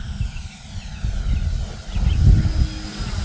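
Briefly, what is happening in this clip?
Radio-controlled model P-51B Mustang flying by.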